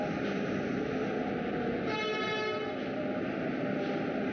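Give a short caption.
Buddhist monks and the seated gathering chanting together in a steady, droning unison.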